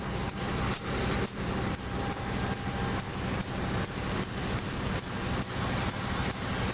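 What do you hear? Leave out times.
Diesel-electric locomotive (KAI CC 201) running close by: a steady engine hum with a fast, even knocking clatter and a thin steady whine over it.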